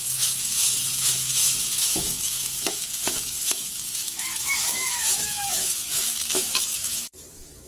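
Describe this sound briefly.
Garlic fried rice frying in margarine in a wok, sizzling steadily while a metal spoon stirs and scrapes it against the pan in short clicks.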